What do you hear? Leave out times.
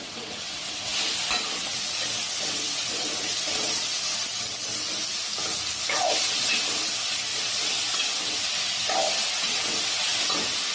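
Watermelon rind pieces, dried red chillies and tomatoes sizzling in hot oil in an aluminium kadai, with a metal ladle scraping and clinking against the pan as they are stirred.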